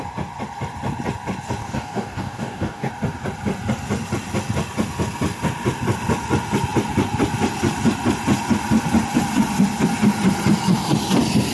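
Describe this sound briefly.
Steam locomotive 5526, a GWR small prairie tank engine, pulling away with a train.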